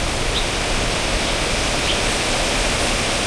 Made this recording to share with the community. Recorded what I was hearing outside my bedroom window. It's a combination of various sounds for about 33 minutes. I did normalize the track a little bit and added a Low Shelving EQ filter. There are mic bumps and movements that you'll need to take out or edit out. I hope it's may be useful for your project. The rustling sound coming from Palm Trees can be used for other types of trees blowing in the wind.